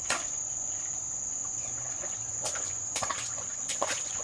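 Steady high-pitched insect drone, with a few short splashes of water as someone wades in a shallow stream.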